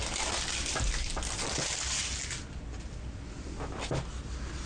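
Plastic shrink wrap crinkling and tearing as a knife cuts open a cardboard card box. The rustling stops about halfway through, leaving quieter handling and a single knock near the end.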